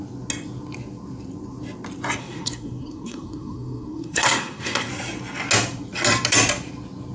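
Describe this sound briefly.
Two metal forks clinking and scraping against a plate while cutting and picking up pancake: scattered sharp clinks.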